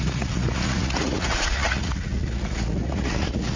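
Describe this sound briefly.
Wind buffeting the microphone of a camera carried by a moving skier, a loud steady rumble.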